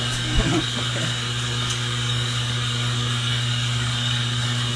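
A steady low motor hum, with fainter steady higher tones above it and a soft knock about half a second in.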